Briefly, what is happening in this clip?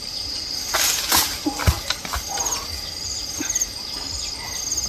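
Insects chirping steadily in an even, pulsing rhythm.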